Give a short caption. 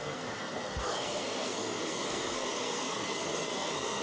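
Handheld hair dryer running steadily while blow-drying hair.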